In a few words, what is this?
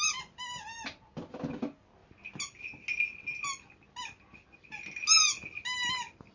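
squeaky toy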